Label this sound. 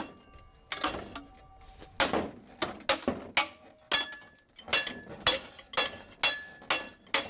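ceiling fan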